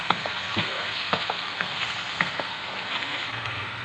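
Whole shrimp frying in garlic butter sauce in a pan, sizzling steadily while they are turned and stirred, with scattered light clicks and knocks of shrimp and utensil against the pan.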